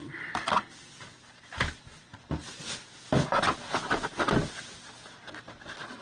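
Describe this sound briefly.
Handling noise from unboxing a Ring alarm kit: irregular scraping, rubbing and knocks as the plastic keypad and base station are pulled from their molded packaging tray and turned over in the hands.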